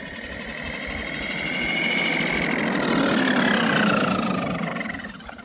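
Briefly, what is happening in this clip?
Brushless electric motor and drivetrain of a Redcat Landslide XTE 1/8-scale RC monster truck whining at speed, with tyre noise on asphalt.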